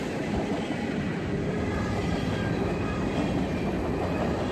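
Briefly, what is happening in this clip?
Freight cars of a mixed manifest train rolling past at speed: a steady rumble and clatter of steel wheels on the rails.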